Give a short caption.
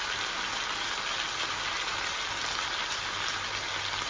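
Chopped bitter melon sizzling steadily in a frying pan as it sautés, an even quiet hiss.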